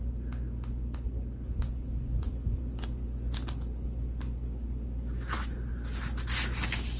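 Paper pages of a paperback comic digest being handled and turned by hand: faint ticks and crinkles, with a louder rustle of pages late on.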